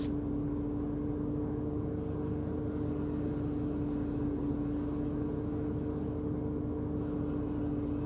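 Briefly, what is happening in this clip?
Steady mechanical hum with a constant low tone that does not change.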